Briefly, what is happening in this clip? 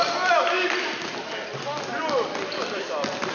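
Basketball game sounds: a ball bouncing on the court floor among players' and spectators' voices, with short high squeaks now and then.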